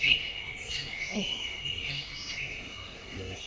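A chorus of birds calling at once: many short, arching chirps repeated and overlapping.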